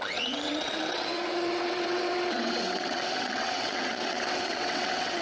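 Electric hand mixer whipping heavy cream. The motor starts about a third of half a second in with a rising whine, runs steadily, then winds down with a falling whine just before the end.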